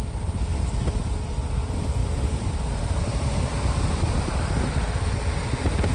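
Wind buffeting the microphone outdoors: a loud, uneven low rumble with no clear rhythm.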